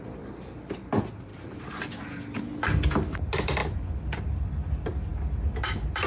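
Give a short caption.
Scattered clicks and knocks of hard plastic being handled: the bulb sockets and housing of a 2010 Honda Pilot's third brake light being worked by hand.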